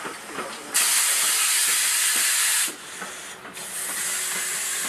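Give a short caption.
Steam locomotive 477 043 venting steam with a hiss.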